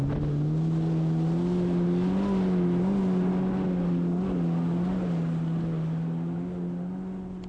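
Jet ski engine running under way at steady speed, with water and wind rushing past. Its note climbs back up at the start after a brief dip, then eases off near the end.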